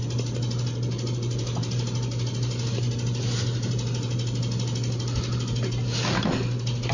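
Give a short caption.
A steady low hum.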